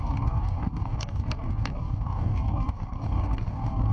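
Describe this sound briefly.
Wind rushing over a bike-mounted action camera's microphone, with tyre and road noise from a road bicycle racing at speed. Frequent small clicks and knocks run through it.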